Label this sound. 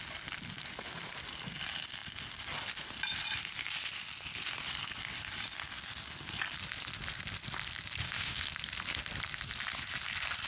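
frying pan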